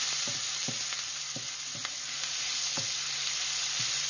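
Sliced onions sizzling in hot oil in a frying pan, with a steady hiss and repeated light knocks of a wooden spatula against the pan as they are stirred.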